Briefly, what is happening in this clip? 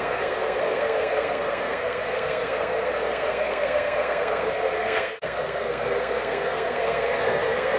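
O-gauge three-rail model trains running on the layout: the steady rolling noise of wheels on metal rails and the trains' motors.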